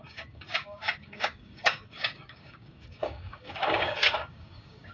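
Sharp metal ticks, about three a second, from a wrench working the mounting nuts of a Fuso truck's air dryer, with a brief scraping clatter about four seconds in.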